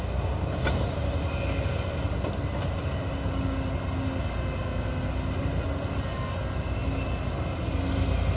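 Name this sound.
excavator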